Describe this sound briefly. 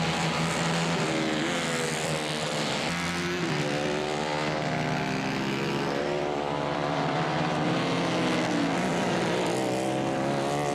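Racing kart engines running hard on a dirt track, several at once, their pitch rising and falling over and over as the drivers accelerate and lift through the corners.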